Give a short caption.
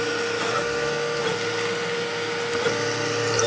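Ultimaker 3D printer running a print: a steady whine from its stepper motors over a low hum, with short extra tones coming and going as the axes move.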